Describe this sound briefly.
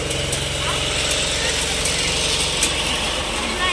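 Busy outdoor market ambience.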